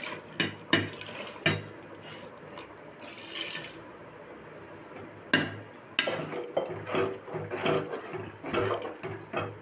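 Water poured into an aluminium pot of mushroom gravy, with several sharp clinks of metal against the pot. In the last few seconds a ladle stirs and scrapes the pot in a quick run of knocks.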